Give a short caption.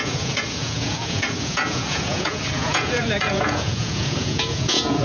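Fish katakat sizzling on a large flat tawa griddle while metal spatula blades chop and scrape through it, giving irregular sharp clacks over a steady sizzle.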